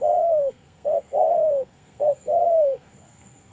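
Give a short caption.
Spotted dove cooing.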